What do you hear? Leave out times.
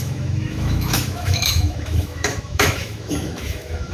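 Hand tools working on a Stihl 070 chainsaw: a few separate sharp metal taps and clinks, such as a hammer striking the saw's parts, over a low uneven rumble of handling.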